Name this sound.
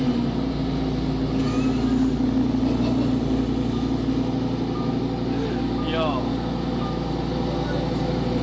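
car engine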